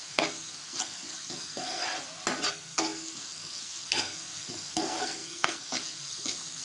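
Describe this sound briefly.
Roasted semolina being stirred into a sizzling onion mixture in a nonstick pan.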